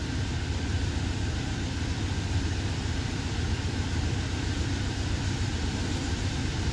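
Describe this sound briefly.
Lead CSX GE Dash 8-40CW (CW40-8) and trailing GE diesel locomotives working under power with a loaded freight train, a steady low engine rumble growing slowly louder as they approach.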